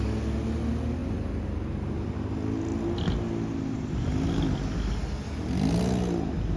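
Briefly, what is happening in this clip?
Diesel engines of a line of decorated trucks driving out.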